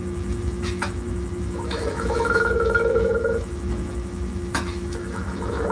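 Gurgling slurps from drinking out of a foam cup through a full-face helmet mask, twice, each lasting about a second and a half, over a steady low hum.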